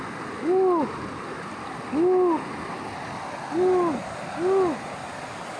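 Stream water rushing over rocks, with four short hooting calls that each rise and fall in pitch, spaced about a second or so apart.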